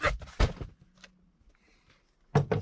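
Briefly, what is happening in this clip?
Knocks and clatter of a belt 3D printer's aluminium-extrusion frame being handled and set down on a wooden workbench.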